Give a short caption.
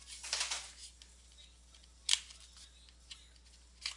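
Cardboard trading-card box and its inner case being opened and handled, with rustling and scraping of cardboard. Three sharp clicks stand out.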